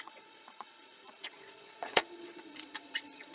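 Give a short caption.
Irregular small metal clicks and scratchy creaks as a waxed steel sling swivel stud is turned by hand into a wooden rifle stock and handled.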